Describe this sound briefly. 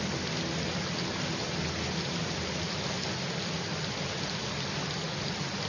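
Steady, even rain falling.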